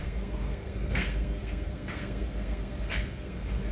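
Screws being turned in by hand to fix a radiator bracket to the wall, with a short scratchy click about once a second as the screwdriver turns.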